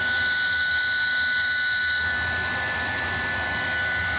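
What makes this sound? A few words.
jet engine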